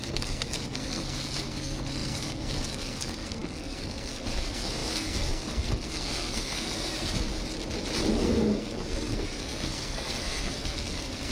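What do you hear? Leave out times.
Heavy rain hitting a moving vehicle's windshield and body, mixed with tyre hiss on the flooded road and wind, heard from inside the vehicle.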